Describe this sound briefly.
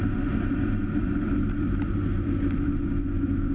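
Motorcycle engine running steadily at cruising speed.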